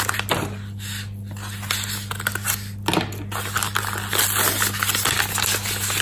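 A yellow paper mailer being torn and pulled open by hand, with irregular crinkling and tearing crackles. A steady low hum runs underneath.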